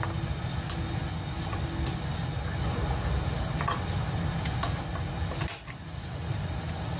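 Wooden chopstick clicking now and then against a bowl and metal plates as pork chop pieces are dipped in egg and coated in cornstarch: a few sharp ticks, the loudest about five and a half seconds in, over a steady low hum.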